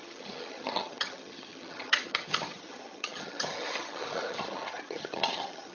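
A baby being spoon-fed: a scattering of light, sharp clicks from the spoon and the baby's mouth, with some soft smacking and snuffling in between.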